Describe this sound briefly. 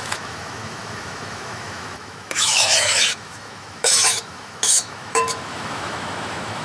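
Food tipped onto a metal camp plate: loose muesli pouring from a plastic bag.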